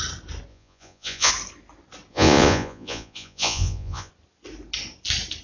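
Close-up chewing and lip-smacking of a man eating rice and beef curry by hand: irregular wet mouth sounds, with one louder, longer bout about two seconds in.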